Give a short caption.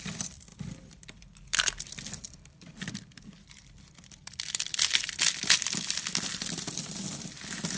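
Hands crushing a brittle, thin-layered craft rose and its leaves into small flakes.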